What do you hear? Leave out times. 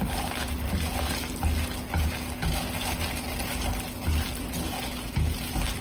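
Chopsticks stirring saucy instant noodles in a non-stick pan, with frequent irregular clicks and taps of the chopsticks against the pan over a soft wet sizzle. A faint steady hum runs underneath.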